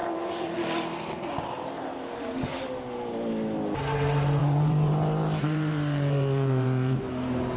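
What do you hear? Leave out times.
Racing sports sedan engines running hard, pitch climbing as they rev and dropping back at each gear change, over several passes.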